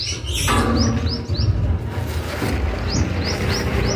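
Small birds chirping: short, high, rising chirps in quick runs of three or four, repeated. A brief burst of noise about half a second in.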